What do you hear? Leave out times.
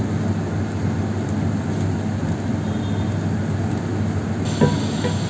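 Diced potatoes and curry leaves sizzling steadily in oil in a cast-iron pan.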